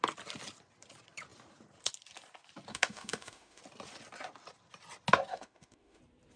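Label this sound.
paper tearing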